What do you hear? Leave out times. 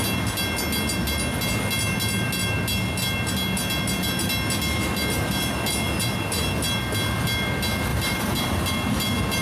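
Freight cars rolling steadily past: centerbeam lumber flats, tank cars and covered hoppers, their steel wheels rumbling and clicking over the rails. Over it a grade-crossing bell rings in fast, even strokes.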